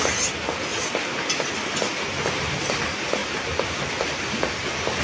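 Curry in a metal wok over a wood fire sizzling with a steady hiss, with a run of small clicks and taps as a metal spatula stirs it against the pan.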